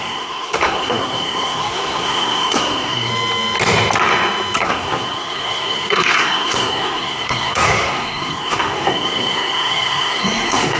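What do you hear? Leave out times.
Automated sorting line running.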